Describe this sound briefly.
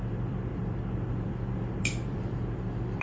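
A few light clinks of kitchen utensils against dishes.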